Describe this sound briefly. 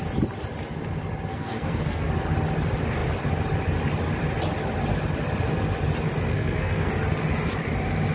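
A train's diesel engine running steadily with a low rumble.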